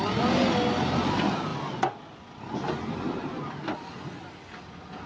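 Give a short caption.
JCB 3DX backhoe loader's diesel engine running under load as the front bucket digs and pushes through soil, its pitch rising and falling as the operator works the machine.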